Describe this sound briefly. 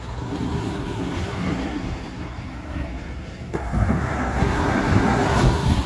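Small waves breaking and washing up on a sandy beach, with wind rumbling on the microphone.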